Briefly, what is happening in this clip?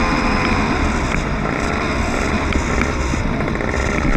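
Small 60/80cc motorbike engine running under way.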